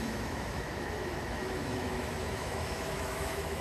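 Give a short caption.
E2 series Shinkansen electric train moving off along the platform, gathering speed. A steady rumble of wheels and running gear, with a motor whine that climbs slowly in pitch.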